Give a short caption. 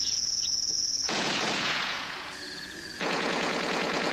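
A steady high insect trill cut off by automatic gunfire.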